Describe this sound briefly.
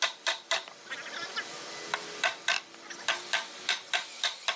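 Hammer striking a chisel cutting a notch into a hardwood block.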